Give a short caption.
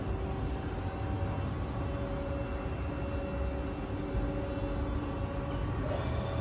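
Haas SL-10 Big Bore CNC lathe running with its spindle at about 985 rpm: a steady machine hum with several whining tones.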